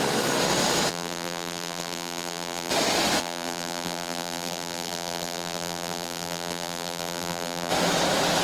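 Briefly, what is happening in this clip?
Beechcraft 1900 twin turboprop engines running steadily as the airliner taxis: an even propeller and engine noise with a thin high whine over it.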